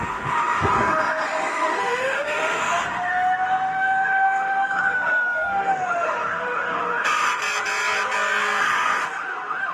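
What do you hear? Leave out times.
Several fire-truck sirens wailing at once, their pitches rising and falling out of step with each other.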